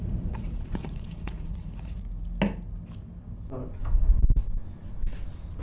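Rustling and handling noise with a few sharp clicks, then a loud low rumble from about three and a half seconds in that runs on for nearly three seconds.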